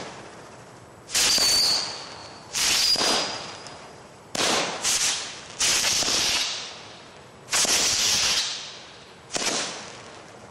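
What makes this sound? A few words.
fireworks cake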